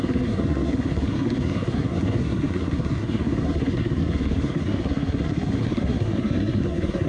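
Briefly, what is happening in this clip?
Motocross bike's engine running steadily at low speed, heard close up.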